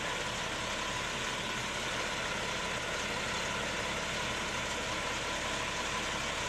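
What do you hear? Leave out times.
2005 Ford F-650 dump truck's diesel engine idling steadily while the raised dump bed is lowered.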